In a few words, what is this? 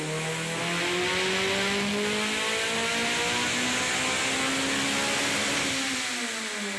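car engine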